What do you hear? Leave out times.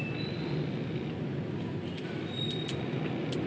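Several small, sharp clicks over a steady low background hum: the side button of a Manker ML03 flashlight being pressed.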